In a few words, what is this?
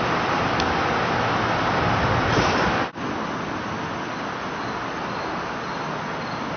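insects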